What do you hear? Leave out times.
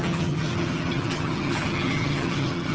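High-speed catamaran passenger ferry passing under way: a steady low engine drone over the rushing of its wake, gradually fading.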